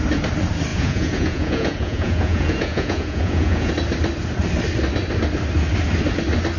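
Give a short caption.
Freight train cars rolling past, steel wheels clicking over the rail joints over a steady rumble.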